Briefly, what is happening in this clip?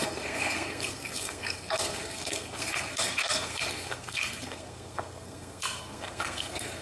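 Wooden chopsticks clicking and scraping against a metal bowl in many irregular, sharp little knocks as rice and braised beef are stirred and scooped, with mouth-close chewing in between.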